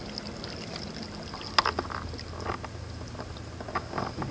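Canoe paddling: a paddle dipping and dripping water, with a few short splashes and sharp knocks, the loudest about two seconds in, over a steady low hum.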